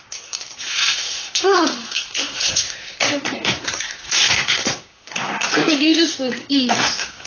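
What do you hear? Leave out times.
Metal Beyblade spinning tops being launched onto a plastic tray and spinning there, giving many sharp clacks as they strike each other and the tray rim, with several longer rasping bursts from the launcher.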